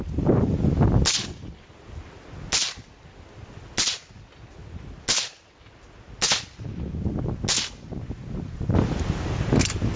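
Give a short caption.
Suppressed 5.56 short-barreled AR-15 rifle (10.5-inch barrel, Silencerco Saker 5.56 suppressor) firing semi-automatic.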